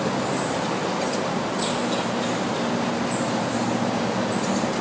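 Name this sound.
hummingbird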